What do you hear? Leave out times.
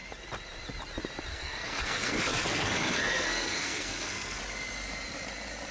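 Radio-controlled toy Hummer H2's electric motor and gears whining, the pitch rising and falling as it speeds up and slows.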